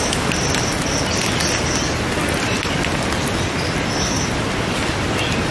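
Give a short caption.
Forest ambience: an insect chirping in a long series of short, evenly spaced high pulses over a steady hiss, with a few sharp clicks as sticks are handled.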